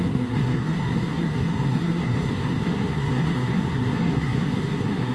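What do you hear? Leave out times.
Claas Lexion 760 combine harvester running under load while cutting barley: a steady engine drone mixed with the noise of the header and threshing machinery, growing slightly louder as it draws nearer.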